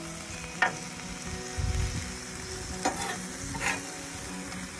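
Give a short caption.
Diced chicken frying on a Blackstone flat-top griddle, with a steady sizzle.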